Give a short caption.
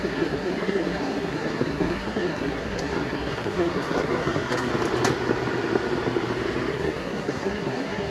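A steady hum runs under clinks and knocks of dishes and a glass bowl being handled.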